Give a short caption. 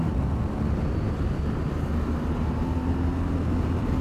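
BMW R1250GS boxer-twin engine pulling steadily along a winding road, its revs rising and falling gently, under heavy wind rush on the camera.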